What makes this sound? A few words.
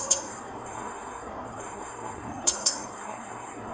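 wren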